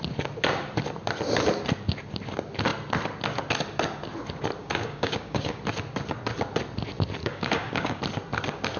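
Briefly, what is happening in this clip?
A deck of tarot cards being shuffled by hand: a quick, irregular run of papery flicks and clicks that comes in flurries.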